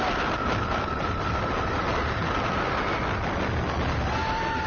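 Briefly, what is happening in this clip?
Roller coaster ride heard from the train: a steady loud rumble of wheels on track and wind on the microphone.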